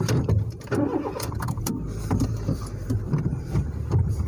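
Car engine running, heard from inside the cabin as a steady low rumble, with scattered short clicks and knocks from handling and movement inside the car.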